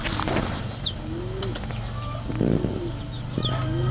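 Domestic pigeons cooing: two low, arching coos, one about a second in and one near the end, with a few short high chirps in between.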